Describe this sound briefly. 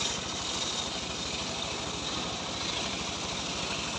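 A homemade engine-driven circular sawmill runs steadily while its large blade rips lengthwise through timber.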